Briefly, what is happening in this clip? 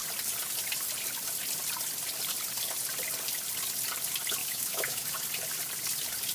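Shallow water trickling over rocks in a small stream: a steady babble with many small plinks and splashes scattered through it.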